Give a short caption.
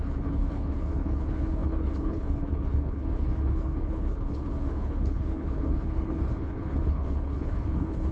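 A vehicle's engine running with a steady low rumble and a faint steady hum, heard from inside the cab while driving over snow.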